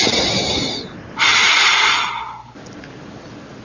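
A person breathing out audibly into a microphone: a fading breathy hiss at the start, then one longer exhale about one and a half seconds in.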